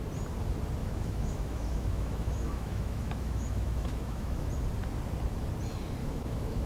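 Outdoor ambience on an open golf course: a steady low rumble of wind and distance, with a short high chirp repeating about once a second and a few faint clicks.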